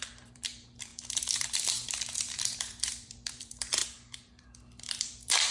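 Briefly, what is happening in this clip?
A Pokémon card booster pack's foil wrapper crinkling and tearing as it is opened by hand, with rustles of the cards being handled. The sound comes as scattered short crackles.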